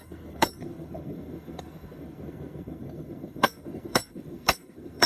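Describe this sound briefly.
A 3-pound drilling hammer striking a hot railroad spike on a small 20-pound anvil, each blow with a bright metallic ring.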